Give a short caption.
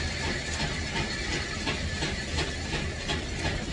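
A machine running steadily, with a rapid, even clatter and a steady high whine.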